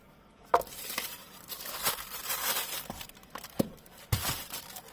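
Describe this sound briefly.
Packaging handled by hand. Scattered taps and short rustles come first.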